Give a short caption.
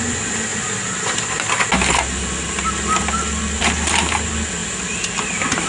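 Foil milk-powder bag crinkling in a few short bursts as it is handled and powder is scooped out of it into a plastic bottle.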